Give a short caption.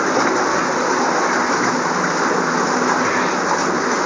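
Steady rushing of water from an underground stream running through a cave passage, an even noise that does not let up.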